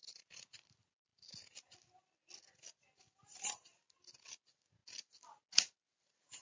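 Scissors cutting through folded saree fabric in a run of short, faint snips, the loudest about three and a half and five and a half seconds in.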